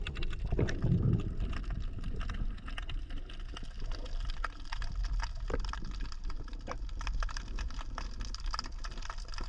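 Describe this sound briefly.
Water gurgling and sloshing close to the microphone as a spearfishing diver moves through the sea, with a few irregular low thuds.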